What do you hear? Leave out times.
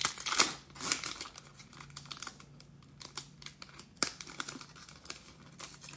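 Foil wrapper of a trading-card pack being torn open and crinkled by hand.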